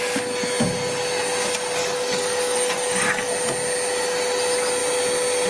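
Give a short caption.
Irregular clicks, knocks and scraping from hand work on the van's sheet metal.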